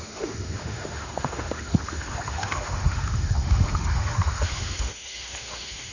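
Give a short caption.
Wind buffeting the microphone over water and paddling noise from an inflatable kayak moving along a river, in uneven swells.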